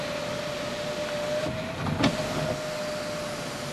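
Power panoramic sunroof of a 2022 Hyundai Tucson closing, its motor drawing the glass panel and sun shade shut together. It is a faint, steady whine with a single click about two seconds in.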